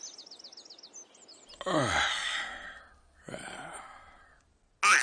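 A few high bird chirps, then two long wheezy, sighing sounds about one and a half and three and a half seconds in, the first sliding steeply down in pitch, and a short squeak near the end.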